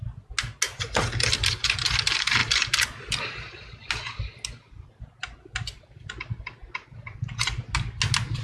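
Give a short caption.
Precision screwdriver backing small screws out of a laptop motherboard: light metallic clicks and scraping of the driver tip in the screw heads.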